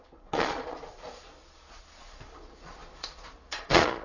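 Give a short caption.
The back cover of a 42-inch Panasonic plasma TV being pulled up off the set: scraping and knocking.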